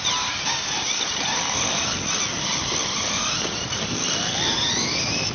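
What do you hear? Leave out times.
Electric motor and drivetrain of a Team Associated B74.1 1/10 RC buggy, a high whine that rises again and again as the car accelerates out of corners and drops off the throttle, over steady tyre-on-carpet noise. A few short knocks come from jumps and bumps.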